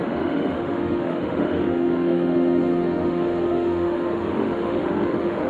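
Domestic cat purring right against the microphone, a steady deep rumble.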